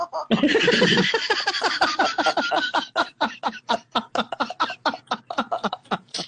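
Men laughing hard: a long run of rapid, hearty laughs that starts about half a second in and tapers off near the end.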